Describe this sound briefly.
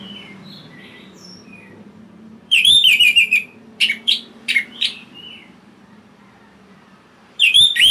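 Orange-headed thrush singing in full voice.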